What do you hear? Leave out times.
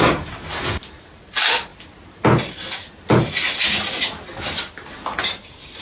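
Steel brick trowel knocking and scraping on the soldier course of a brick fireplace as the bricks are set in mortar. Quick clusters of taps come early on.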